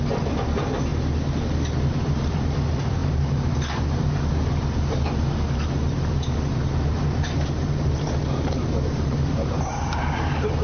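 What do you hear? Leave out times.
Loud, steady low hum of restaurant kitchen machinery such as ventilation fans, running without change. Short, noisy sounds of noodles being slurped and eaten come now and then over it.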